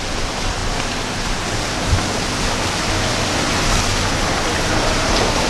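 Steady rush and splash of water falling into the shallow pools of a decorative water feature, growing slightly louder.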